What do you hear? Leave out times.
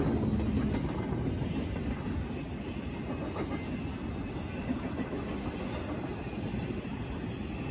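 Intermodal freight train of flatcars and spine cars carrying truck trailers rolling steadily past, a continuous noise of steel wheels on rail.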